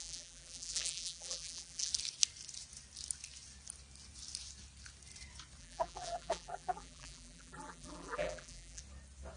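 Hens clucking softly in two short runs of notes, about five and a half and seven and a half seconds in. Quick light clicks from beaks pecking at the ground come through the first half.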